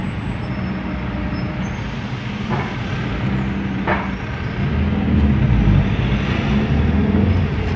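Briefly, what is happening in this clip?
Fiat Siena's engine and road noise heard from inside the cabin while driving in city traffic.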